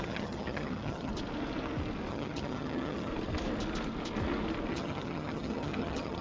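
Mountain bike rolling along a dirt singletrack: a steady rumble of tyres and wind with scattered sharp clicks and rattles from the bike.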